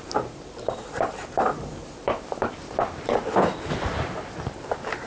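Kitchen knife knocking on a wooden cutting board while chopping: light, irregular taps, about two a second.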